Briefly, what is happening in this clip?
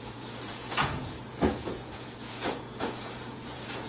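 Scattered knocks and clunks of room furniture being handled, such as drawers and doors being pulled and bumped. They come irregularly, about eight in all.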